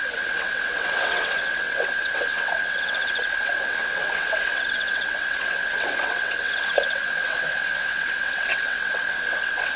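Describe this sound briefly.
Frog chorus.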